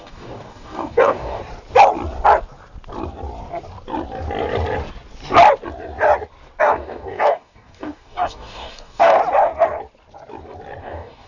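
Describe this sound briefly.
Catahoula hunting dogs barking over and over: loud single barks at irregular intervals, some in quick pairs, with lower noise between them.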